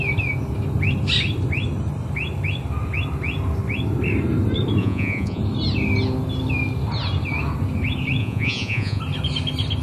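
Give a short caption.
Small birds chirping in short, quickly repeated notes, over a low steady rumble of background ambience.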